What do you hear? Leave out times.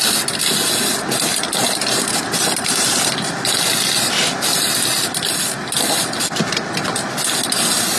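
Aerosol spray can of grey primer hissing in a run of short passes, broken by many brief pauses as the spray stops and starts.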